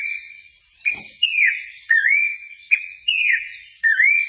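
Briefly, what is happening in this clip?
A caged pelatuk semak, a small brown songbird, singing clear, loud whistled phrases.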